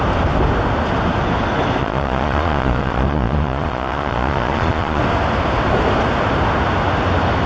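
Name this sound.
traffic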